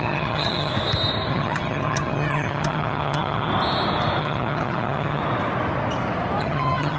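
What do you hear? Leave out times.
Busy indoor volleyball hall ambience: a steady noise of many voices, with scattered sharp smacks of volleyballs being hit and short sneaker squeaks on the court floor.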